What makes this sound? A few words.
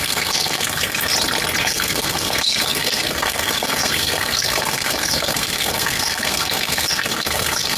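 sparrow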